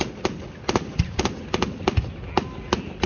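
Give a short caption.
Fireworks display.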